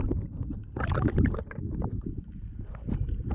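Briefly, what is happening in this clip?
Sea water sloshing and splashing against a camera at the surface as a snorkeler swims, with gurgling when it dips under.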